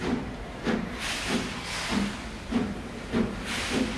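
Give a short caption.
LMS Princess Coronation class Pacific 6233 'Duchess of Sutherland' pulling away slowly.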